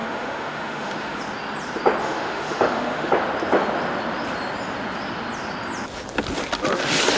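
Footsteps on dry leaf litter in woodland: a few sharp twig snaps a little past one and a half seconds in and about two and a half and three and a half seconds in, and louder rustling near the end. A small bird sings runs of short, high, falling notes.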